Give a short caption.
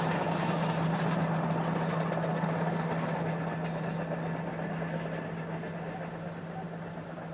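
Diesel engine of heavy earthmoving equipment running steadily under a wide rush of noise.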